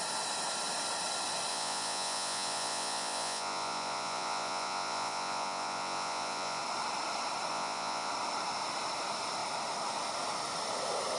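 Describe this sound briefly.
F-22 Raptor's twin Pratt & Whitney F119 turbofans in flight: a continuous jet noise with a steady high whine.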